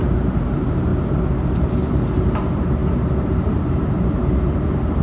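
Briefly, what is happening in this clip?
Steady machine drone and hum, with a few light clicks and knocks.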